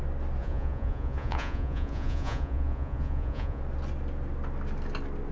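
Soft rustles and scattered clicks from a handheld phone being moved about, over a steady low hum.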